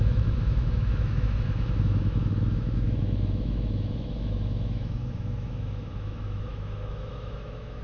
road to vianden, motorbikes
A group of motorbikes driving down the road to Vianden.
Straße nach Vianden, Motorräder
Eine Gruppe von Motorrädern fahren hinunter auf der Straße nach Vianden.
Route de Vianden, motocycles
Un groupe de motards remonte la route en direction de Vianden.
Project - Klangraum Our - topographic field recordings, sound objects and social ambiences